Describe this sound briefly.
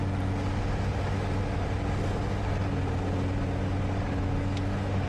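All-terrain vehicle's engine running at a steady speed while it drives over snow, a constant hum with only slight changes in pitch.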